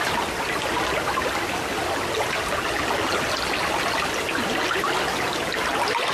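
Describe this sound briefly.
River water flowing past the bank: a steady rush of moving water that swells and eases a little, dotted with small splashes and gurgles.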